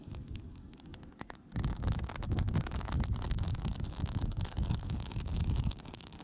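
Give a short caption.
Dead grass and reeds burning, crackling with many sharp irregular pops.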